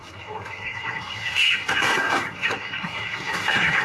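Young white chickens cheeping and clucking in many short chirps, with grain rustling as a hand stirs maize and guinea corn in a sack.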